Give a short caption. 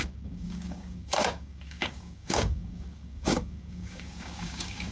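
Hands squishing, stretching and tearing a thick, grainy slime made with glitter glue and fake snow, giving irregular sharp pops, crackles and tearing sounds.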